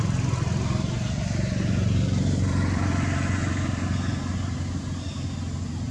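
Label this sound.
vehicle engine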